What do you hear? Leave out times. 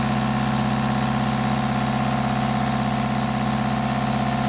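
Kubota V2203 four-cylinder diesel engine idling steadily.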